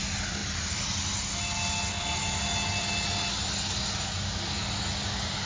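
Compressed-air spray gun spraying activator onto hydrographic film floating in the dip tank: a steady hiss that starts suddenly just before and holds level throughout.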